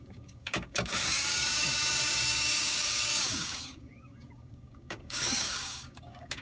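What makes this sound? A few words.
cordless screwdriver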